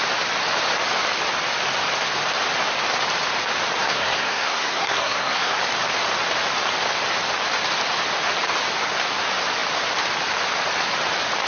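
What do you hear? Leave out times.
Recorded rain ambience: a steady, even hiss of rain falling, with occasional sharper single drop ticks.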